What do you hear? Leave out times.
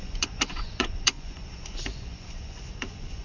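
Scattered small clicks and ticks of a screwdriver undoing the screws of a Mercedes-Benz W213 E-Class's center console panel, and of hands on its plastic trim, over a low steady hum.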